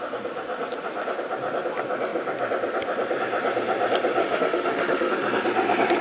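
G-scale model of a Harz narrow-gauge steam tank locomotive running along garden railway track with a steady mechanical running sound that grows louder as it approaches.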